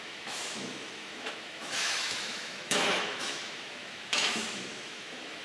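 Two sharp hammer blows on a snap ring remover tool, about a second and a half apart, driving the snap ring off the jam nut of a Scotchman punch. A rushing hiss swells and fades several times behind them.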